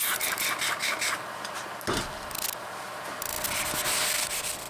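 Rubbing and wiping right on the camera's lens, heard up close through the camera itself. Quick scrubbing strokes come first, then steadier rubbing, with a thump about two seconds in.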